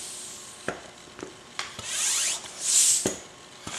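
High-pressure airgun hand pump being worked, pumping air into an air-over-hydraulic multiplier cylinder: breathy hisses of air with the pump strokes, two of them about a second apart in the second half, with a few light clicks between.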